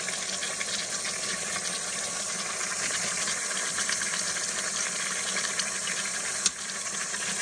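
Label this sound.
sizzling meat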